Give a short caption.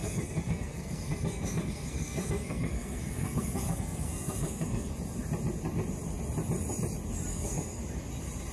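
South Western Railway electric passenger train running along the tracks.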